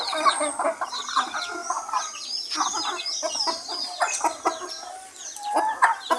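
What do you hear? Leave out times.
A flock of chickens clucking and calling as they forage, many birds overlapping throughout.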